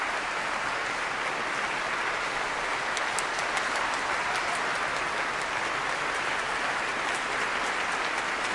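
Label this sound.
applause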